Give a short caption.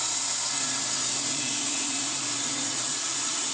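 Sawmill saw head running steadily as it cuts along a log, a loud, even hiss of blade through wood with a few steady machine tones underneath.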